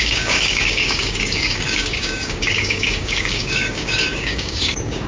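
Rohu fish pieces deep-frying in hot oil in a kadhai: a steady crackling sizzle that cuts off about four and a half seconds in.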